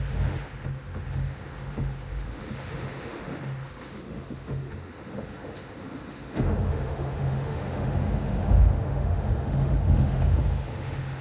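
Sea waves and wind buffeting the microphone, under a steady low hum. The low rumble grows heavier about six seconds in, and there are a couple of sharp clicks.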